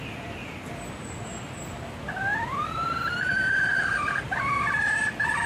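Red junglefowl crowing once. The call begins about two seconds in with a rising note, holds, and then breaks into a choppy, clipped ending, the cut-off crow typical of the wild bird.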